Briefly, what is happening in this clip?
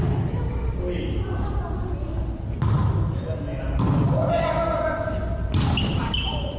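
A volleyball being struck during a rally.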